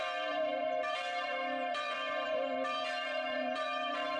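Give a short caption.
Chapel bells ringing all together in full peal (plenum). The strokes overlap in a steady, even stream with long ringing tones, with no pause or change.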